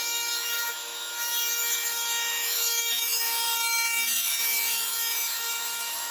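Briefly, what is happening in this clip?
Skil 100 electric hand planer running as it takes passes across a foam surfboard blank, a steady motor whine over a rasping cut.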